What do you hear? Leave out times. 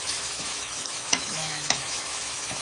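Chicken adobo sizzling in its sauce in a pan, a steady frying hiss.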